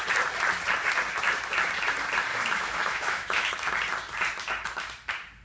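Audience applauding, a dense patter of many hands clapping that dies away about five seconds in, ending with a few last claps.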